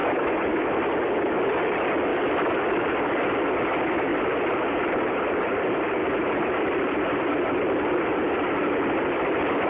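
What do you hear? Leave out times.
Subway train in motion, heard from inside the car: a loud, steady running noise that does not change.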